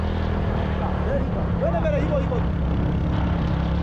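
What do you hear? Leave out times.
Motorcycle engine running under way as the bike rides along, a steady low rumble whose note shifts slightly as it speeds up and slows, with wind and road noise.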